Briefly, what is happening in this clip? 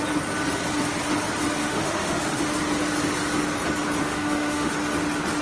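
Waste-tyre crushing and grinding line running: steady, loud machinery noise with a constant hum under a dense rattle.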